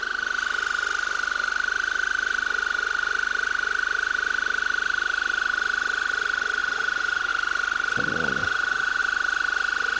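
Electric pulsed-water ear irrigator running, spraying water into the ear canal to flush out impacted earwax: a steady high-pitched whine with a quick pulsing flutter. A brief low sound comes in about eight seconds in.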